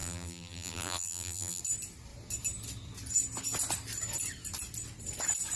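Alaskan husky jumping after soap bubbles on a tiled patio: scattered sharp clicks and taps, with a short dog vocal sound about a second in.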